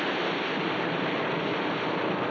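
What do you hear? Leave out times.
Film soundtrack of a helicopter in flight.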